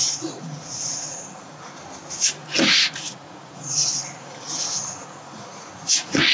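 Pencil writing on paper laid on a clipboard: soft scratchy strokes as cursive lowercase letters are drawn, with two pairs of sharper, louder scratches, one near the middle and one later.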